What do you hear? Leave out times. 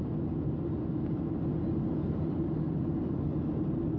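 Boeing 737-800 in flight, heard from the cabin: the steady noise of its CFM56-7B engines and the air rushing past the fuselage.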